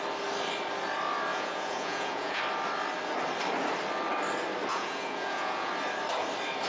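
ST-SKJ560 hardcover book casing-in machine running with a steady mechanical din and a faint hum. A few sharp clacks sound irregularly through it as the mechanism cycles.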